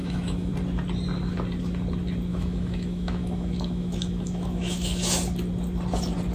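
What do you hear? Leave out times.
Close-miked chewing, biting and mouth sounds of a person eating, with scattered sharp clicks and taps from wooden chopsticks on a paper bowl, over a steady low electrical hum.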